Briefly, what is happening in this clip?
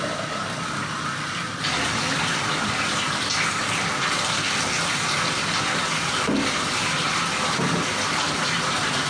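Tap water running steadily into a bathtub during a dog's bath.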